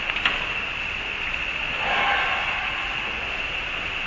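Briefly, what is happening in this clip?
Steady workshop machine noise.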